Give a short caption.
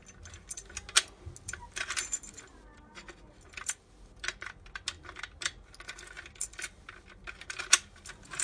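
Key being turned in the cylinder of a Motor Sich ZV-7 mortise lock: a long run of sharp metallic clicks from the cylinder and bolt mechanism, with the other keys on the ring jingling.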